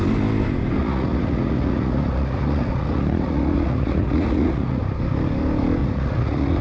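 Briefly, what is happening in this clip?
Single-cylinder four-stroke dirt bike engine on a trail ride, its pitch rising and falling again and again as the throttle is opened and closed.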